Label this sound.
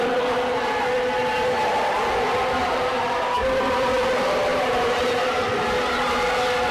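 drone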